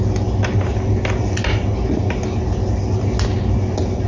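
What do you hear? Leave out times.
Scattered sharp clicks and light taps of a red plastic apple slicer being handled and apple slices being pulled from its blades and set down on a cutting board.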